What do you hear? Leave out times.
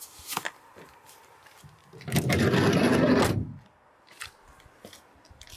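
A Renault Kangoo's sliding side door rolling open on its track with a long scrape, after a knock. Scattered knocks and footsteps follow as someone climbs out.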